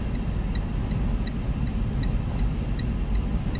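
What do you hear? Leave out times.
Semi-truck's diesel engine idling, heard inside the cab as a steady low rumble.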